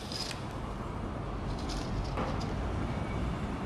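Steady low rumble of city street traffic heard from an apartment balcony, with a brief knock about two and a half seconds in.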